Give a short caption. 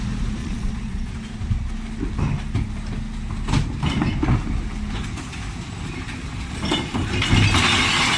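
Dennis Elite 6 refuse truck running with a steady hum while its Terberg OmniDEKA lift tips wheelie bins into the rear hopper.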